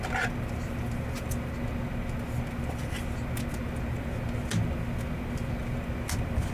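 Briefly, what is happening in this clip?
Sports trading cards being handled at a table: a brief soft rustle.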